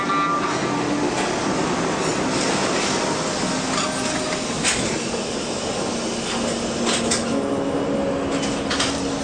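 New York City subway train running along the platform with a loud, steady rumble and a few sharp wheel clicks. Held cello notes sound faintly under the train noise.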